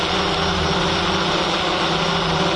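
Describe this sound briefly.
Yuneec Typhoon H hexacopter drone's motors and propellers whirring steadily with a droning hum, mixed with wind noise on its microphone.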